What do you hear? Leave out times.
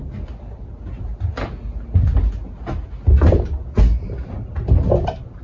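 Irregular knocks, clunks and rustling from someone moving about and handling things inside a plywood-lined cargo trailer.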